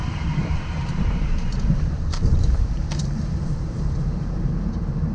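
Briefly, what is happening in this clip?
Car driving on wet city streets: a steady low engine and road rumble with a light hiss from the tyres, and a few small clicks and rattles now and then.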